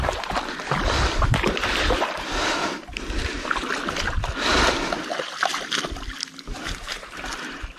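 A freshly caught barramundi thrashing on the wet sand and in the shallows at the water's edge as it is landed by hand: several sharp slaps with bursts of splashing.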